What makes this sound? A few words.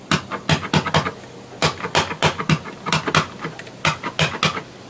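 stamping block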